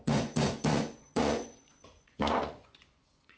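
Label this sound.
hammer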